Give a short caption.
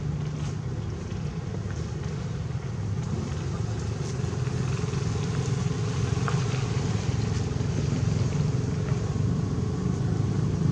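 Steady low hum of motor-vehicle engines, like road traffic, swelling and easing slowly in loudness.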